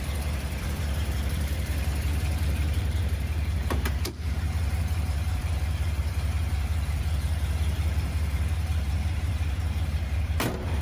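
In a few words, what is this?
car engine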